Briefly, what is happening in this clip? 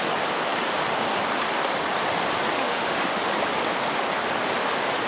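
Mountain stream flowing, a steady, even rush of water.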